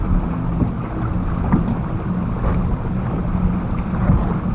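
Wind buffeting the microphone on a bass boat's front deck over a low steady hum, with a couple of light knocks about two and four seconds in.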